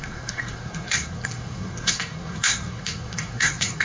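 Hands handling a soft-plastic swimbait and its jig head: faint, irregular light clicks and ticks, a few of them sharper.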